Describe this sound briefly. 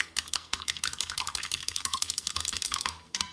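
Chopsticks beating eggs in a stainless steel bowl.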